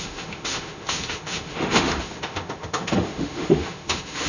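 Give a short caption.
Kitchen clatter: scattered knocks and clicks of utensils and dishes being handled and set down, with a few short hissing stretches, heard from across the room.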